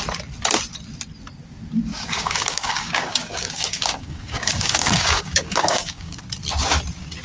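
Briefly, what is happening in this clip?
Footsteps crunching and crackling through dry fallen leaves and brittle twigs, irregular.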